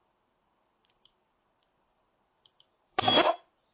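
Desk handling noise: a few faint clicks, then one short, loud noise lasting about half a second, a little after three seconds in.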